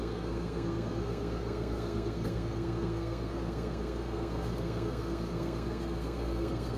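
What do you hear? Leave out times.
Steady machine hum from the rolled-ice-cream cold plate's refrigeration unit running.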